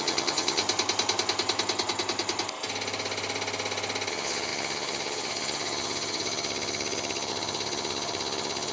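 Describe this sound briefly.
Diesel injector test bench running a CAT C7/C9 HEUI injector test at 12 MPa oil pressure: the injector fires in a rapid, even ticking over the bench's motor and pump.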